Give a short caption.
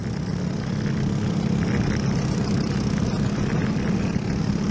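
Briggs & Stratton LO206 single-cylinder four-stroke kart engines racing. They are first heard faintly from trackside as the pack passes.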